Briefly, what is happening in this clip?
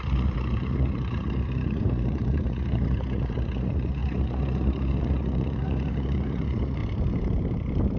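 Farm tractor's diesel engine running steadily under load as it pulls a tine cultivator through ploughed soil.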